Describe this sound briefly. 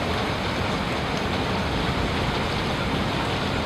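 Steady rain during a thunderstorm: an even hiss with faint scattered drop ticks.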